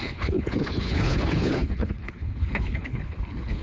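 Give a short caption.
Wind buffeting the microphone over water rushing past the hull of a small two-person sailing dinghy under way, with scattered clicks and knocks.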